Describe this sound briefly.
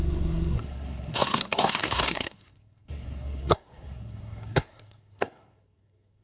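A car tyre rolling over objects and crushing them.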